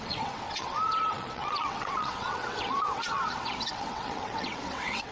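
Wild birds calling in the bush at sunrise: scattered chirps and short looping whistles, busiest in the middle, over a steady faint drone. The calls and the drone stop a little after four and a half seconds in, leaving quieter ambience.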